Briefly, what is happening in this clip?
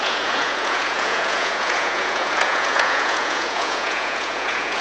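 Spectators applauding after a point ends.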